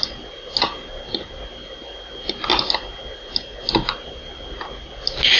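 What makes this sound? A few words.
computer mouse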